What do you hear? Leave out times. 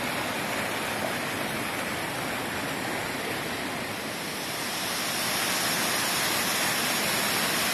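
Mountain stream and waterfall rushing over granite boulders in a steady roar of water.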